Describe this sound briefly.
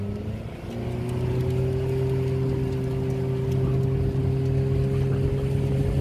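Motorboat engine throttling up.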